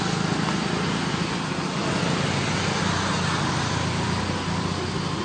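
Steady road-traffic noise: a low, even engine hum under a broad hiss.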